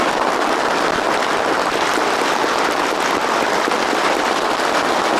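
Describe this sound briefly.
A large audience applauding: steady, dense clapping of many hands.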